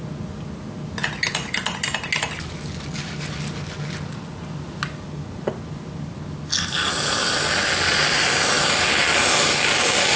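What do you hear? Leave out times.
Aerosol can of whipped cream spraying.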